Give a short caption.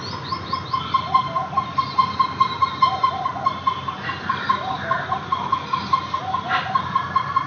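Birds calling.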